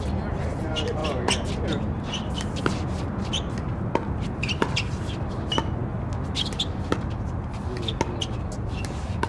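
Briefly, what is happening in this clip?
Pickleball paddles striking the hard plastic ball: sharp pops at irregular intervals, some close and loud, others fainter, over a steady low background hum.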